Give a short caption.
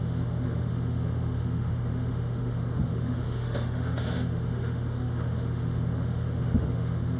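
Scattered knocks and clicks as the flywheel of a John Deere Type E hit-and-miss engine is rolled over by hand.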